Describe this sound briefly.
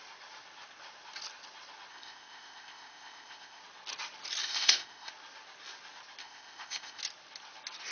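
Soft rustling and scraping of hands rolling puff pastry on baking paper.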